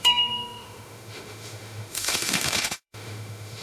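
A single bright glass clink that rings and fades over about a second, then, about two seconds in, a short noisy sip from a glass mug. The sound cuts out abruptly soon after.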